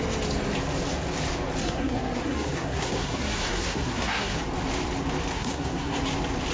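Running noise inside a passenger train carriage at speed: a steady rumble of the wheels on the track with a low steady hum and faint regular clicks. A brief higher sound comes about two-thirds of the way through.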